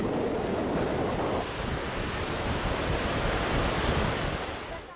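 Steady rushing noise of a whitewater river, with wind buffeting the microphone; it cuts off abruptly near the end.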